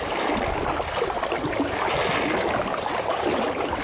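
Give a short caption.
River water sloshing and swishing around a person's legs as they wade through a shallow river, in a continuous, uneven churn.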